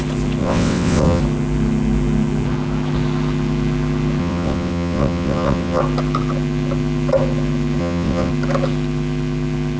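Steady electrical mains hum, with a few faint clicks and taps as a screwdriver tightens a wire into the bell timer's screw terminal block, the sharpest near 1.5 and 7.5 seconds in.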